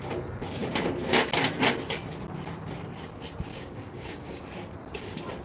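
A quick run of rustling and sharp clicks, loudest a second or so in and lasting about a second, then a few scattered softer clicks.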